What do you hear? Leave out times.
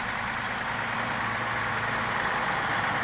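Engines of preserved vintage buses running and moving.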